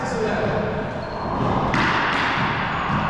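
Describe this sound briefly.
Racquetball play in an enclosed court: repeated sharp, echoing hits of the ball off racquets and walls, with short high squeaks of sneakers on the hardwood floor between them.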